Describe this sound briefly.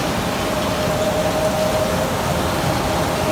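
A 500 kg/h HDPE film hot washing line running: a steady, loud industrial machinery noise from its motors, conveyor and wash tanks.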